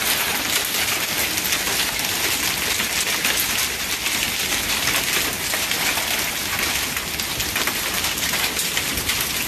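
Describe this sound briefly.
Heavy rain mixed with small hail pelting down: a steady dense hiss thick with tiny impact ticks.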